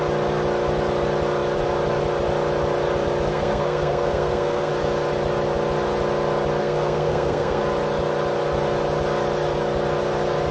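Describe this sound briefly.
Pressure washer running with a steady motor hum while a foam cannon sprays suds with a hiss.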